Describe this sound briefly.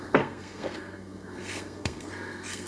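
Kitchen knife slicing an avocado around its pit, with a few sharp knocks of the knife against the cutting board.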